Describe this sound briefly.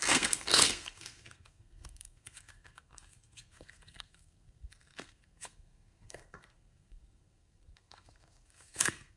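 Hands handling slime-making materials: a clay-filled plastic piping bag being squeezed, and foam clay and foam-bead slime being pressed. The sound is irregular crinkling and crackling with scattered sharp clicks.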